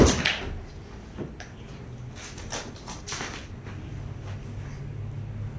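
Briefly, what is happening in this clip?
Scattered bumps, scrapes and rustles of a cat at play.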